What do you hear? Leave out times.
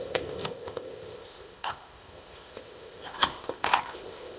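Metal parts of a friction-test rig being handled and taken apart by hand: irregular clinks and knocks of steel fittings, a spanner and a cast-iron weight plate being set down on the table, a few much louder than the rest.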